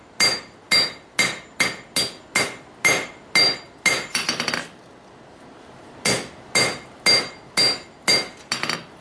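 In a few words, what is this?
hammer and anvil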